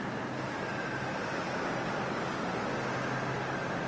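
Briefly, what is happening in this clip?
A rubber-tyred Bombardier Innovia 300 monorail train running along its concrete guideway as it arrives at the station.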